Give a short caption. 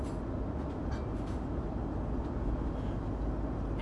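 Steady low cabin noise of an airliner, with a few light rustles of a cloth napkin being unfolded and tucked in.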